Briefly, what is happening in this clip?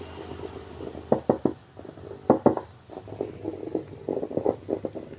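Microphone handling noise played through a school-bell amplifier's loudspeaker: a series of uneven knocks and bumps as the live microphone is gripped and moved.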